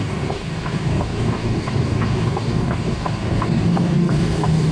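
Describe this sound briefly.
Delivery lorry's diesel engine running steadily as the lorry is manoeuvred slowly, with a regular ticking throughout.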